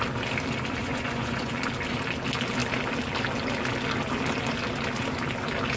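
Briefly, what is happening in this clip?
Spicy braised hairtail and radish in red chili sauce bubbling at a steady simmer in a pan, with a continuous popping and crackling of bubbles.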